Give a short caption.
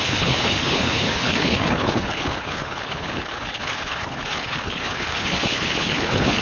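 Wind rushing over the microphone of a bicycle-mounted camera while riding, a steady noise that swells and eases several times.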